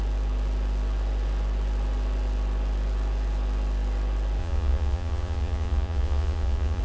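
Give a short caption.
Steady low electrical hum with a faint hiss underneath, unchanging throughout: mains hum and noise from the narration recording setup.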